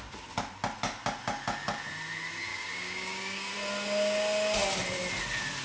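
Electric centrifugal juicer running on its high-speed setting while produce is pushed down the feed chute, its motor humming steadily. A quick run of sharp clacks comes about half a second in, and the motor's pitch shifts later as the load changes, with a sharp knock near the end.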